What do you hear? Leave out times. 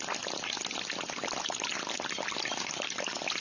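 A thin stream of water from a small DC-motor pump's clear plastic outlet hose pours and splashes into a shallow pool of water, a steady fine crackling splash.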